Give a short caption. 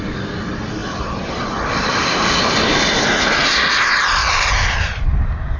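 Model jet turbine engine at high power during a takeoff run, a rushing whine that builds to its loudest as the jet goes past, its pitch sliding.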